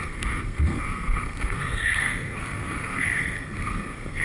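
Skis sliding through snow: a soft repeated swishing hiss, with a knock right at the start.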